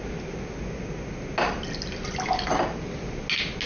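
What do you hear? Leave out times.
Liquor poured from a bottle into small drinking glasses, in short gurgling pours, with a string of light glass clinks and taps as bottle and glasses are handled.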